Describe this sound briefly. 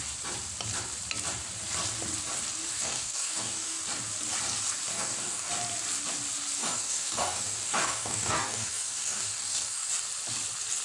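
Chicken, tomatoes and onion sizzling in oil in a wok while a wooden spatula stirs them, scraping and knocking against the pan again and again.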